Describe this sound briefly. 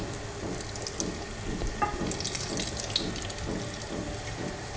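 Dough rounds quietly sizzling and crackling in shallow oil in a frying pan.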